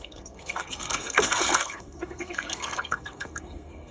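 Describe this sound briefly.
Young Australian wood ducks bathing in a shallow plastic paddling pool.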